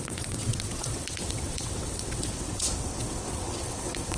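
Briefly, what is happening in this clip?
Wood campfire crackling.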